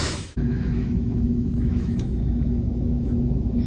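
Steady low rumble of city background noise with a faint constant hum, heard from a high-rise hotel window; it starts suddenly about half a second in.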